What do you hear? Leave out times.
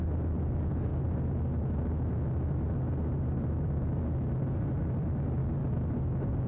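Jet airliner's engines at climb power and rushing air heard from inside the passenger cabin during climb-out after takeoff: a loud, steady drone with a strong low hum and a faint thin tone above it.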